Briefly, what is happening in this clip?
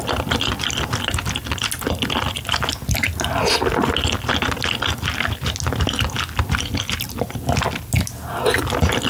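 Close-up wet chewing of steamed oyster meat in a creamy sauce: a dense run of small, squishy mouth clicks.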